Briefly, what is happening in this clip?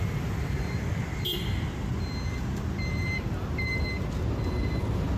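City road traffic, mostly motorbikes and cars, as a steady low rumble.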